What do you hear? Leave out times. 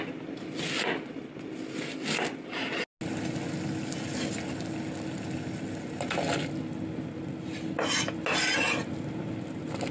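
Kitchen knife slicing an onion on a cutting board: a few quick light taps.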